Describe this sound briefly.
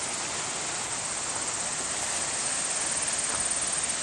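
Fast-flowing floodwater of a swollen river rushing, a steady loud hiss.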